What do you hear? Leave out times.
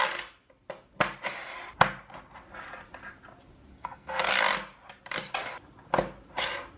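Small magnetic balls clicking as they snap together and clattering on a tabletop as they are pushed into rows.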